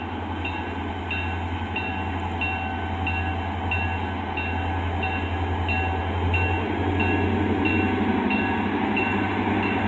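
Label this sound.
crossing bell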